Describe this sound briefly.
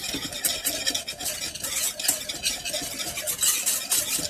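Wire whisk beating rapidly against the sides and bottom of an enamel saucepan, stirring a thickening vanilla custard on the heat so it doesn't stick.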